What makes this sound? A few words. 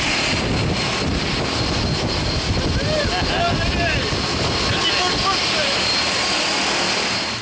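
airplane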